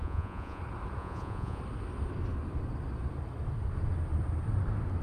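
Steady low rumble of a Boeing 737's jet engines heard across the airfield, swelling a little near the end.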